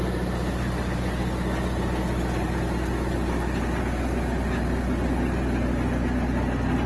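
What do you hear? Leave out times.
Vermeer BC1000XL wood chipper's diesel engine idling steadily, with a deep, even rumble.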